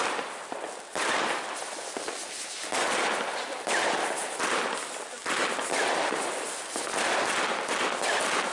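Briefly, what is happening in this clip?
Two Thor Frigg firework cakes firing at once.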